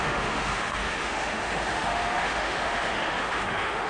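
Steady outdoor background noise, with a short sharp sound at the very start and a faint click about a second in.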